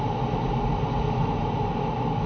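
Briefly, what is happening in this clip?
T-45 Goshawk's Rolls-Royce Turbomeca Adour turbofan and airflow in flight, a loud steady drone with a constant whine over it.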